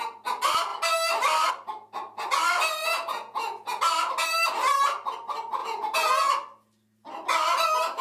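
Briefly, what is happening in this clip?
A flock of chickens calling loudly.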